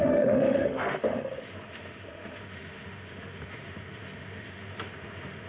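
A big cat's roar, about a second long, just after the start, then only the steady hiss of an old film soundtrack.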